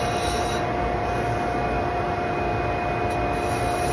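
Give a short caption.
Laguna wood lathe running with a steady motor tone while a turning tool cuts a thin curly cherry handle.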